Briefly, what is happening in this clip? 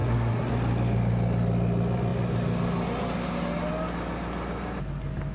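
Ford Super Duty King Ranch's Power Stroke diesel engine idling steadily.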